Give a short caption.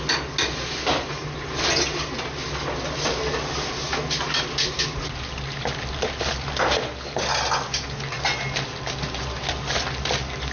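Dishes and cutlery clattering, with many sharp clinks and knocks at irregular intervals over a steady low hum.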